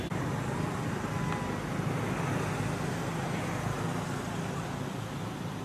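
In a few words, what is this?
road traffic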